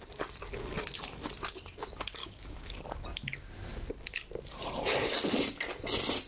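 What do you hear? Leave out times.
Close-miked eating sounds: wet, sticky chewing of braised pig's trotters and spicy mixed noodles, with dense small clicks and smacks throughout.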